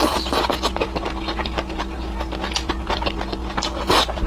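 A person eating close to the microphone: chewing and slurping noodles, with many small wet mouth clicks. Longer, noisier mouthfuls come near the start and about four seconds in.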